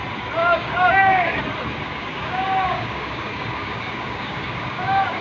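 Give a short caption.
Engines of heavy forklifts and a crane running steadily during a heavy lift.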